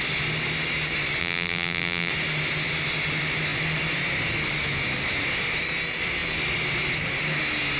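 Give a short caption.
Syma X5C quadcopter's brushed motors and propellers whining steadily, very loud and close, the pitch wavering slightly as the throttle shifts.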